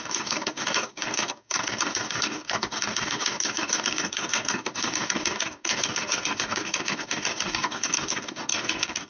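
Manual typewriter typing: a fast, even run of key strikes, about six a second, with a few brief pauses, stopping a little before the end.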